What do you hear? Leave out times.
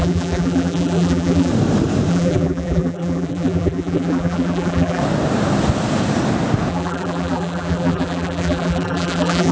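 Wind buffeting the microphone over surf breaking on a shingle beach, a steady rushing noise that changes abruptly several times.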